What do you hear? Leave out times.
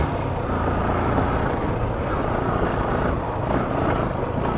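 Yamaha FZ motorcycle engine running steadily while riding, with wind and road noise.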